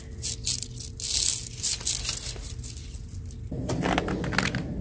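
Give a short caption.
Ice crunching and crackling.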